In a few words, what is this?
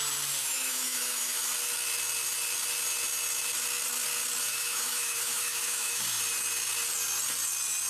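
angle grinder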